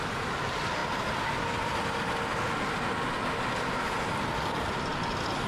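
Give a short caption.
Steady city street noise of traffic.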